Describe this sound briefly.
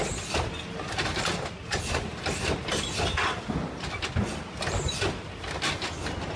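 Heil rear-loader garbage truck on a Peterbilt 310 with its diesel engine running while blue recycling carts are tipped into the hopper.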